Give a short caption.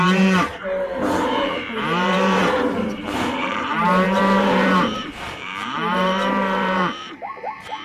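Cattle mooing.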